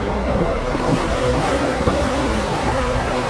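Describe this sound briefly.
Wind buffeting the microphone on the open deck of a moving harbour ferry, over the ferry's steady engine hum and rushing water.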